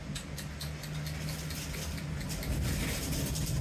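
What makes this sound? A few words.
thunder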